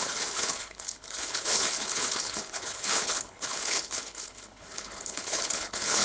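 Clear plastic bag crinkling and rustling in irregular handfuls as it is pulled off a lathe chuck key, with a louder crinkle near the end.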